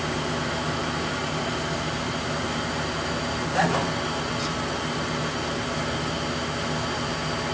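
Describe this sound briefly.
Hardinge HLV CNC lathe running a cone-facing cycle on a rifle barrel: a steady machine hum and whine with a hiss, the tool mostly cutting air.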